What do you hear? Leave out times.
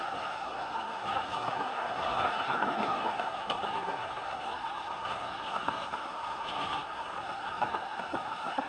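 Running noise of a narrow-gauge steam railway carriage heard from inside: a steady rumble and rattle of the train on the track.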